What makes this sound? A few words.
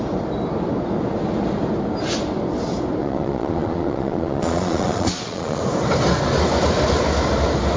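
diesel train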